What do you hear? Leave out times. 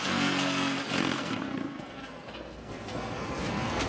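Vibration motors of a Henry hollow concrete block machine running loudly, shaking the block mould.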